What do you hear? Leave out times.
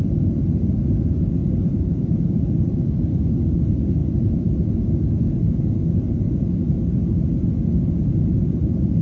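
Steady low rumble of a Boeing 737's jet engines and rushing air, heard inside the passenger cabin during the climb after takeoff.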